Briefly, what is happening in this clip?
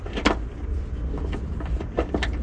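Scattered metallic clicks and clinks as a car battery's metal tie-down bracket is fitted and its bolt is turned with a 12 mm socket ratchet.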